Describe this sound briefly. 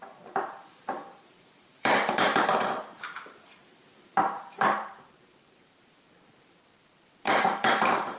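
Irregular knocks and rattling clatter of small hard objects being handled.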